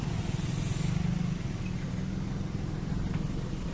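An engine idling steadily: a low, even rumble.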